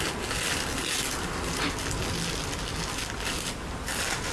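Tissue paper rustling and crinkling in short bursts as it is unwrapped by hand, loudest about half a second in.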